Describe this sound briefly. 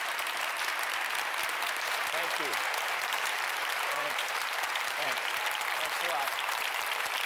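Large audience applauding steadily and at length, with faint voices calling out among the clapping.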